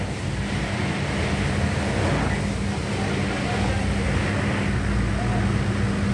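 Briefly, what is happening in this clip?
An automatic train-wash machine heard from inside an LRT Jabodebek car: water spraying and rotating brushes scrubbing the car's body and windows, giving a steady rushing noise over a constant low hum.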